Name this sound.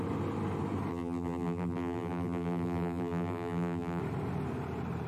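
forage harvester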